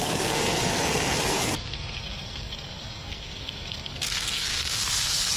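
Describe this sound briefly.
Salmon pieces sizzling in butter in a stainless-steel frying pan on a propane camp stove.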